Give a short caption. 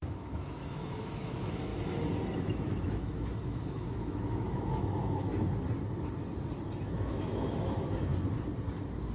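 Tram running on rails: a steady low rumble and running noise.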